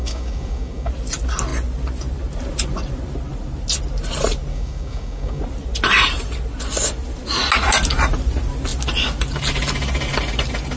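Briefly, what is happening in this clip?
Close-miked eating sounds of a person eating with bare hands: chewing, and fingers picking apart boiled chicken and rice. Scattered soft clicks and smacks run through it.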